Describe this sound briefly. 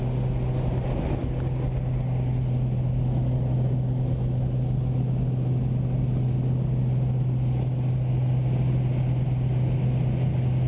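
Small single-engine plane's engine and propeller droning steadily at takeoff power, heard from inside the cabin.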